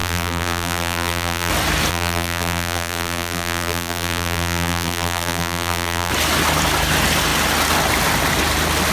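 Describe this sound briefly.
Sea water rushing and splashing along the hull of a sailboat under way, over the steady low hum of its auxiliary engine.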